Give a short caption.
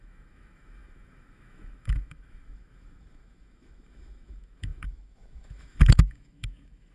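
Snowboard sliding through powder snow, a steady hiss, broken by several sharp knocks.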